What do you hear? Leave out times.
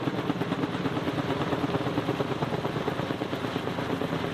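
Kaman K-MAX heavy-lift helicopter in flight with a slung load, its intermeshing twin rotors making a loud, fast, steady chop.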